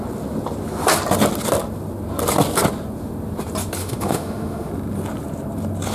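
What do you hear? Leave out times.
Loose sheets of paper rustling and crinkling as they are moved by hand: a series of short, sharp crackles, some in quick clusters.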